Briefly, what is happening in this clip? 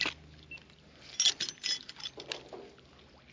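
A magnet-fishing magnet and rope being hauled up, with a crushed metal tin on it: scattered clicks.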